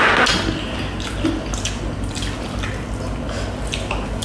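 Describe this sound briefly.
Mealtime eating sounds: faint clicks of utensils and mouth sounds.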